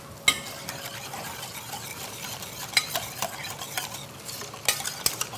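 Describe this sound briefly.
A utensil stirring a milk, sugar and cornstarch mixture in a stainless-steel saucepan, with many small clicks and scrapes against the pot.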